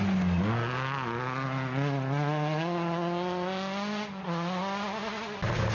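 Rally car engine revving hard and climbing in pitch as it pulls away from a bend on a gravel stage, with a brief drop at a gear change about four seconds in. Near the end a second rally car's engine comes in, louder and lower.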